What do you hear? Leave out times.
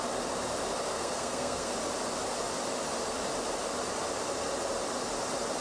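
F-22 Raptor's twin Pratt & Whitney F119 turbofan engines running, a loud jet rush with a high whine that falls slowly in pitch.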